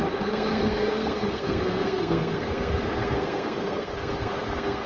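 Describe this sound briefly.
Steady background hum over a constant noisy din, with no distinct events.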